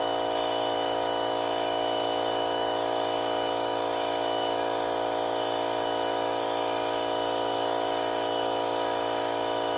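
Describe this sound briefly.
DeWalt FLEXVOLT 60V cordless 2.5-gallon air compressor running steadily, pumping its tank back up to 135 psi.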